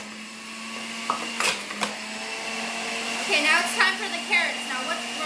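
Electric juicer running with a steady hum while apple and carrot pieces are pushed down its feed chute, with a few sharp knocks in the first half.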